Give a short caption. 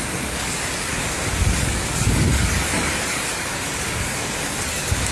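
Heavy cyclone rain pouring down in a steady hiss.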